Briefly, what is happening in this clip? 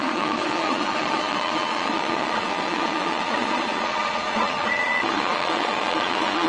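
Creality Ender 3 Pro FDM 3D printer running a print: its stepper motors whir in shifting tones as the print head moves, over a steady fan hiss.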